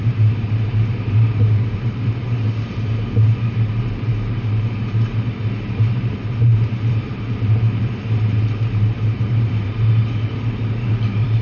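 Steady low rumble and hum inside a New York City subway car, with the deep drone wavering in level.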